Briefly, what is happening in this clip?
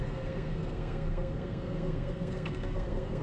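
Volvo L60H wheel loader's diesel engine running steadily under load while its front V-plow pushes through deep snow drifts, with the rush of snow being shoved aside. A faint whine runs over the drone and wavers slowly in pitch.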